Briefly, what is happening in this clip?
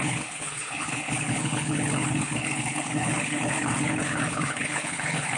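Electric jigsaw cutting through an MDF sheet.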